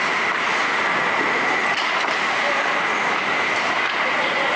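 Ice hockey rink sound: skate blades scraping and carving on the ice, with a few light stick clicks, over a steady high hum.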